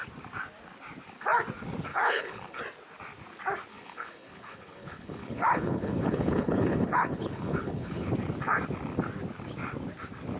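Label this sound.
dog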